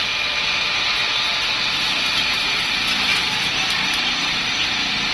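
Aerosol spray paint can hissing steadily as paint is sprayed onto the flange of a stainless flexible exhaust pipe.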